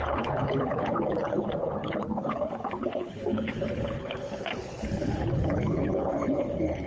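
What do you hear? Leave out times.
Scuba divers' regulator breathing heard underwater.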